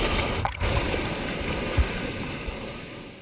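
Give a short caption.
Rough sea surging and foaming through a narrow rocky gully, a steady wash of surf noise picked up by an action camera's microphone.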